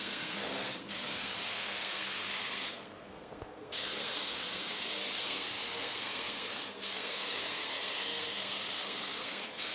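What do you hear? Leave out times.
Gravity-feed spray gun hissing as it sprays reduced polyester primer onto a truck door.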